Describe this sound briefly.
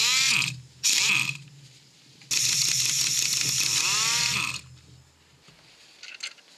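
A power tool running in several short bursts, its pitch rising and falling, as it undoes the bolts of the right-hand engine mounting. Between the bursts come scattered metal clicks and knocks of tools on the mount.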